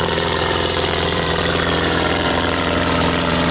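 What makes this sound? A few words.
tractor engine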